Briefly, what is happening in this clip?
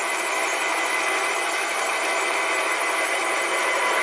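Large-scale model Dash 9 diesel locomotive and freight cars running on garden-railway track.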